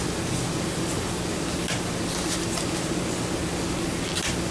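Thin paper game cards being flipped off a stack and laid down on a wooden table: two sharp card snaps about two and a half seconds apart, with fainter ticks of card handling between them. A steady low hum runs underneath.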